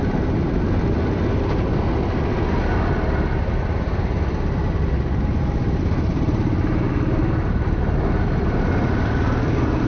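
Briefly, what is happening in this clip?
Steady, loud vehicle noise of engine and road while driving along.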